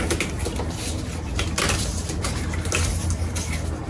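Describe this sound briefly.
Scattered light clicks and knocks of a wooden bow, clamps and a rubber strap being handled on a wooden workbench.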